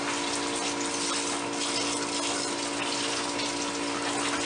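Steady rush of water, with a steady hum of several tones beneath it.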